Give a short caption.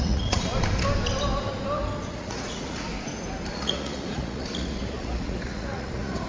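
Echoing badminton-hall sound: shoes squeaking on the wooden court floor, rackets striking shuttlecocks in scattered sharp clicks, and players' voices in the background.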